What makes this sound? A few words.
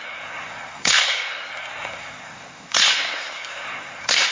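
rifle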